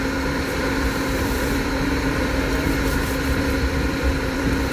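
Lada Niva's engine and drivetrain running steadily as it drives slowly over snow, heard from inside the cabin, with a steady hum over a low rumble.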